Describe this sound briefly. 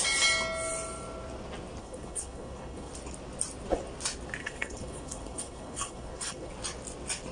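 Scattered soft, wet clicks and smacks of hands pulling apart a whole braised chicken (chicken hamonado) and of mouth chewing.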